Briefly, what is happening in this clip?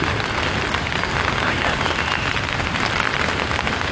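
Light drizzle falling: a faint, steady hiss of rain with many small drop ticks.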